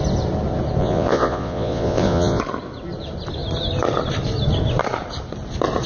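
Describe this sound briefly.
Pickleball rally.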